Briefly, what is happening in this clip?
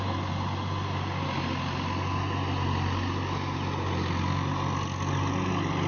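Swaraj 855 FE tractor's three-cylinder diesel engine running steadily under load as it pulls a rotary tiller through flooded paddy mud, with a churning, splashing hiss from the tiller and water over the engine hum.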